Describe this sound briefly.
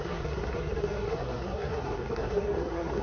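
1996 Acura NSX's stock 3.0-litre V6 driven hard on track, heard from inside the cabin. Its note climbs in pitch under acceleration and drops back several times, over heavy road and wind noise.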